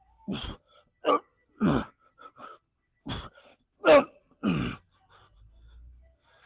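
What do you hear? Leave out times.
A man's short, forceful breaths and grunts of effort, one with each rep of a weighted kneeling back exercise.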